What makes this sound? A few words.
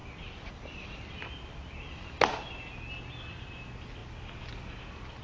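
soldier drill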